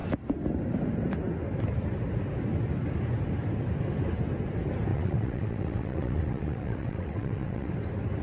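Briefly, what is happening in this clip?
An R142 subway car running along the track, heard from inside the car: a steady low rumble of steel wheels on the rails, with a few faint clicks over the rail joints.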